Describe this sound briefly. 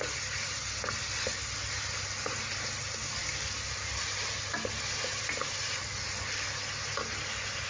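Sliced onions and green chillies sizzling in hot oil in an aluminium pot while being sautéed, with a steady hiss and occasional sharp taps of a wooden spatula against the pot.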